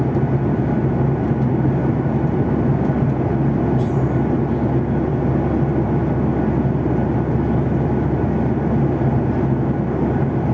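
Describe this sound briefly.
Jet airliner cabin noise in cruise: a steady, loud low drone of engines and airflow heard from inside the cabin.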